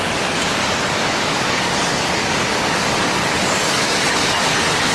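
Steady city traffic noise: an even rumble and hiss with no distinct events.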